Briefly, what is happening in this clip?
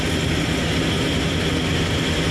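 Horn of a rail-mounted crane maintenance vehicle hauling rails, sounding two blasts.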